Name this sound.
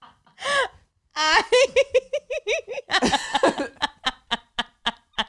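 laughter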